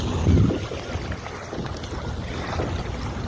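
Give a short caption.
Wind rumbling on the phone's microphone at the sea's edge, over small waves washing on a stony shore.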